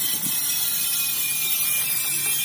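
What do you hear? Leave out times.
A sharp click.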